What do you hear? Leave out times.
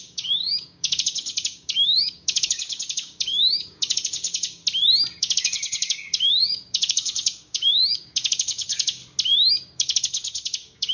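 Hill prinia (ciblek gunung) singing.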